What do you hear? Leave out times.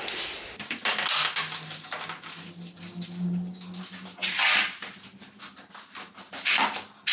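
Irregular sharp clicks and knocks of hand tools and motorcycle parts being handled, some in quick clusters, with quiet gaps between.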